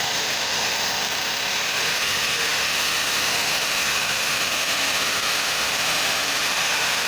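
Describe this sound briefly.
Hammer drill with a 6mm masonry bit boring into a plastered brick wall, with a vacuum extractor hose held at the hole. Two runs.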